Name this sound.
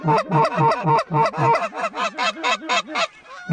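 goose call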